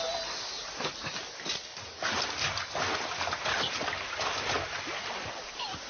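River water splashing and sloshing, with many irregular short splashes. At the very start a single clear call glides downward for under a second.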